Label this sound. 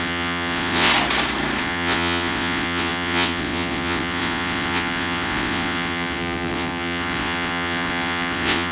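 wood chipper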